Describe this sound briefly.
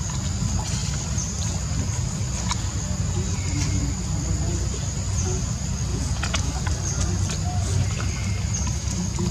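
Outdoor forest ambience: a steady, high insect chorus in two unbroken pitches over a low rumble, with scattered faint clicks.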